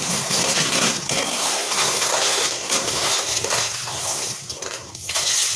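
Dried red chillies poured from a plate into an aluminium kadai: a dry, crackly rustle with many small clicks as the pods tumble against the pan, dying away near the end.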